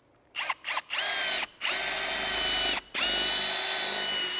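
Cordless drill with a quarter-inch bit boring a hole through asphalt roof shingles into a truss. It gives a few short trigger blips about half a second in, then runs in three stretches of steady whine, each starting with a quick rise in pitch, with brief stops between them.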